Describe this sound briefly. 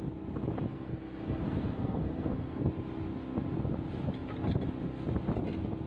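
Small fishing boat's engine running steadily under way, with wind buffeting the microphone and irregular knocks.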